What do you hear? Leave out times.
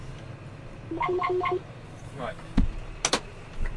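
A John Deere 6155R tractor engine running, heard from inside the cab, with a few clicks and knocks.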